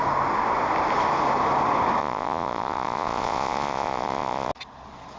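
Jeep SUV driving slowly on a wet road: a loud, steady hiss of tyres on wet pavement, which cuts off suddenly near the end, leaving a much quieter background.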